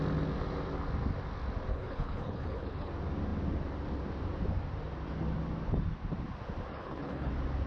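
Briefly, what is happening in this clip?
Road traffic heard from a vehicle stopped at a junction: a steady low engine rumble.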